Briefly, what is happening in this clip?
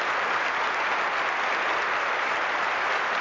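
Audience applauding, a steady, sustained ovation that neither builds nor fades.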